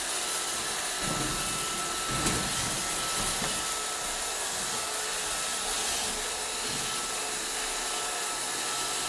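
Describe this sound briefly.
iRobot Roomba robot vacuum running: a steady whir of its motor and brushes with a faint high whine.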